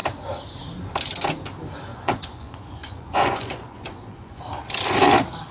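Ratchet wrench clicking in two quick bursts of rapid clicks as the handle is swung back, tightening a spark plug down in a K-series engine's plug well.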